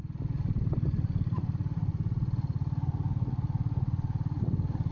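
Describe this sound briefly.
Small motorcycle engine running steadily while riding.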